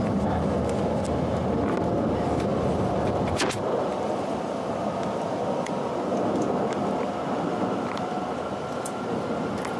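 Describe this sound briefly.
Cabin noise inside an E5 series Shinkansen running on the line: a steady rumble under a faint whine that slowly rises in pitch as the train gathers speed, with scattered sharp clicks.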